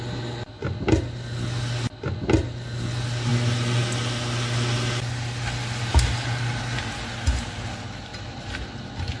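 Steady low hum of the cooktop under a pan, with a few clinks and knocks and, later, a spatula stirring and scraping bean sprouts, shrimp and chili paste in the pan.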